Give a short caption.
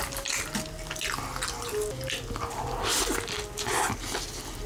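A person chewing and biting into a Whopper with cheese: wet mouth clicks and squishing of bun and beef patty, with some crunchy bites.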